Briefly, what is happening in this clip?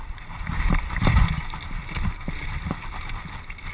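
Mountain bike rattling and knocking over a rough, rocky trail, its tyres crunching on loose stones. The noise is picked up through a handlebar-mounted camera, with a series of sharp knocks.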